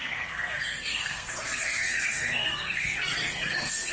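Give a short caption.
Many caged white-rumped shamas (murai batu) singing at once, a loud, dense, overlapping chorus of whistles, chirps and harsh calls that never pauses.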